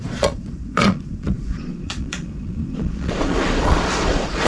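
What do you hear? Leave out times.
Plastic clicks and knocks as a Ryobi LED lantern is handled, snapped together and set down on a wooden workbench.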